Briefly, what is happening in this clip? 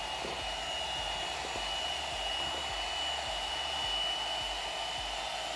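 Electric hand mixer running steadily with a high whine, its twin beaters whipping egg-and-sugar batter in a steel bowl.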